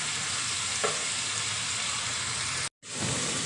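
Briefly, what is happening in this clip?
Sliced onions sizzling as they fry in hot sunflower oil in a pressure cooker, with a few light clicks of a wooden spatula stirring them.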